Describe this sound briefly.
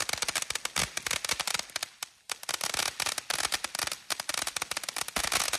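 Ground firework fountain spraying sparks with a dense, rapid crackle of popping stars.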